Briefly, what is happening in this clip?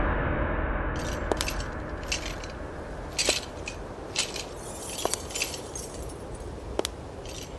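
Heavy metal link chain clinking and jingling.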